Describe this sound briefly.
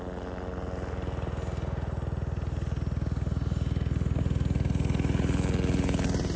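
Black Hawk helicopter flying low past.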